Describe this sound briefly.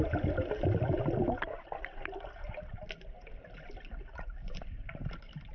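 Underwater sound heard through a diving camera's housing: water gurgling and bubbling.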